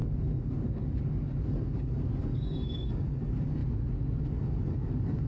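Steady low rumble of a car's engine and tyres on the road, heard from inside the moving car. A brief faint high tone sounds about two and a half seconds in.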